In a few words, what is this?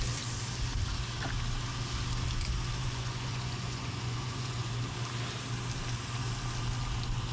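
wind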